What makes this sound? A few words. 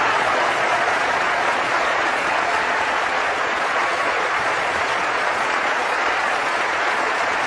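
crowd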